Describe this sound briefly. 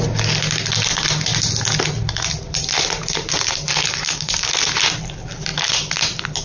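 Plastic candy wrapper crinkling and crackling in the hands, in irregular bursts with a few short pauses, as the packet is torn open.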